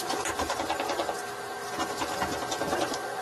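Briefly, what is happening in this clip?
A knife scoring layered buttered yufka (phyllo) for baklava: a faint, quick patter of small crackling ticks as the blade cuts through the pastry sheets.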